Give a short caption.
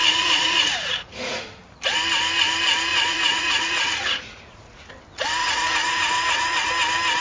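Electric LubeShuttle grease gun running in three bursts, pumping grease into a pivot's grease fitting. Its motor gives a steady whine that pulses rapidly with the pump's strokes.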